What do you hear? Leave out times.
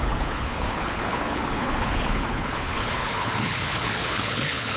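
Road traffic noise.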